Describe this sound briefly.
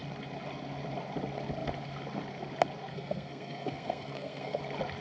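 Underwater ambience: the steady low hum of a distant boat engine carried through the water.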